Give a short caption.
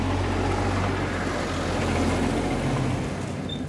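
Farm tractor diesel engines running under load, hauling and tipping high-sided silage trailers.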